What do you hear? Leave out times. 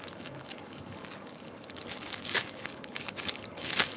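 Clear plastic toy packaging crinkling and crackling as it is handled and opened, with a few sharper clicks.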